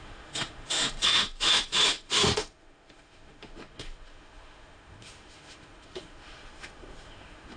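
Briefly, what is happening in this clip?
Cordless drill-driver driving screws into the floor, in three short bursts of several quick trigger pulses each, with small clicks and handling knocks in between.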